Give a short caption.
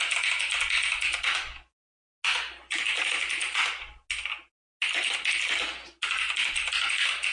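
Typing on a computer keyboard: about ten bursts of rapid keystrokes with short pauses between them.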